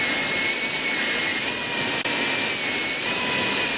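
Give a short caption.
High-speed air-turbine dental handpiece running continuously with its water spray as the bur cuts a premolar abutment on a typodont tooth: a high whine over a steady hiss.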